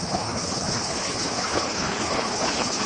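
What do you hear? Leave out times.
Waterside ambience of wind and water.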